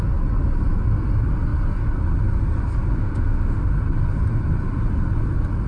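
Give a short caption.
Steady low rumble of tyres and engine heard inside a car driving at speed.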